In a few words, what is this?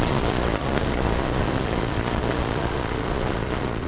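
ATV engine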